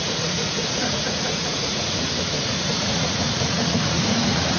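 Narrow-gauge steam tank engine LYD (a replica of a Lynton & Barnstaple Manning Wardle 2-6-2T) standing still, with steam hissing steadily from it.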